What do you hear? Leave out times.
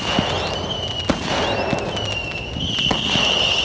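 Aerial fireworks going off.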